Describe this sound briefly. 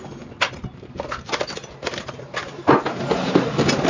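Irregular clicks, knocks and clatter of hand tools and hardware being handled during electrical work at a breaker box.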